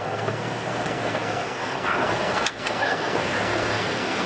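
Engine of a lifted Jeep running steadily at low revs as it crawls over a boulder, heard from directly underneath the vehicle, with a low hum.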